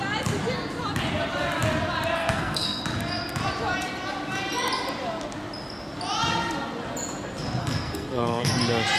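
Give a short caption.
Basketball dribbling and bouncing on a hardwood gym floor during play, with voices of players and spectators calling and chattering throughout. It all echoes in the large gymnasium.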